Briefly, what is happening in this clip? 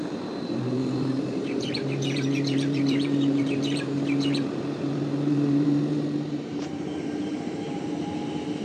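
Jet airliner engines running at taxi power, a steady hum.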